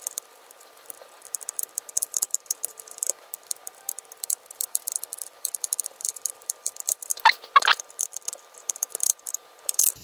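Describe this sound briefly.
Thin metal foil shield over a laptop's SSD being peeled up and lifted away with tweezers and fingers. It gives a long run of faint crackling ticks.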